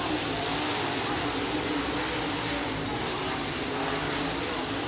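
A field of dirt late model race cars racing on a dirt oval: the steady, loud drone of several V8 engines at speed, their pitch wavering up and down as the cars go around.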